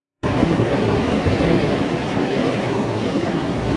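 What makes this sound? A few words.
ocean waves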